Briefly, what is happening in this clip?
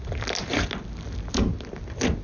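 Glossy slime with clay mixed in, kneaded, folded and stretched by hand: irregular sticky clicks, pops and crackles, in busy spells with quieter pauses between them.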